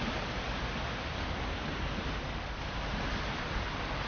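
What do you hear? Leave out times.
Small lake waves washing and lapping onto a sandy shore: a steady, even wash of water noise.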